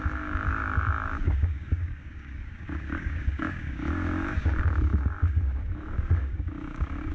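KTM 250 SX-F motocross bike's four-stroke single-cylinder engine held at steady high revs, then the throttle chopping on and off about one and a half seconds in. Heavy wind rumble on the microphone runs underneath.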